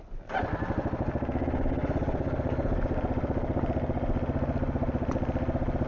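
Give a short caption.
Single-cylinder engine of a Honda SL230 trail bike fitted with an aftermarket muffler.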